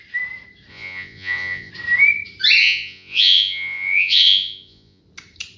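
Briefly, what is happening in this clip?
Cockatiel calling.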